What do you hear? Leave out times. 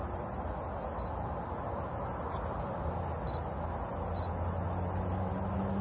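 Crickets chirring in a steady, continuous high trill.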